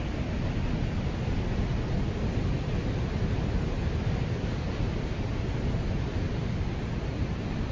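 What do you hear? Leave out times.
Water from the HE Rama reservoir overflowing the dam's spillway crest and plunging into the pit below.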